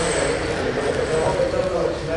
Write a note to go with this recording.
People talking. The sound of a drill creates a low-fi soundscape.